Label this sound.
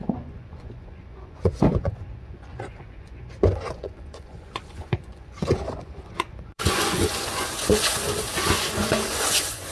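clay knocking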